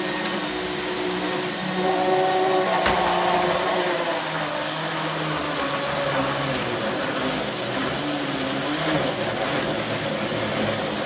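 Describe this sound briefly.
Countertop electric blender running, puréeing fresh amora berries for jam.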